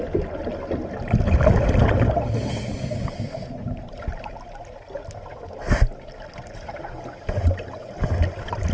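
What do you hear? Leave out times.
Scuba diver breathing underwater through a regulator.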